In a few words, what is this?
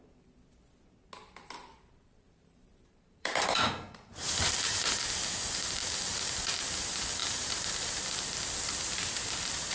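frying sizzle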